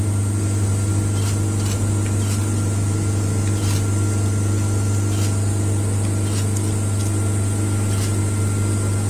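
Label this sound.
machine hum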